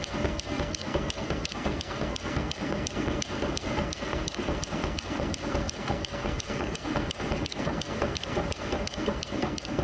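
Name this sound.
power hammer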